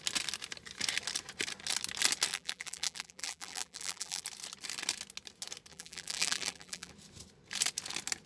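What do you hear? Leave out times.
Plastic candy wrappers crinkling as they are handled and pulled open by hand, with many irregular crackles.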